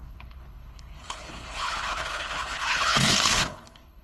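Cordless drill driving a screw through a gate's strap hinge into the wooden post, its motor whining for about two and a half seconds with the pitch shifting under load, loudest near the end, then stopping suddenly as the screw seats.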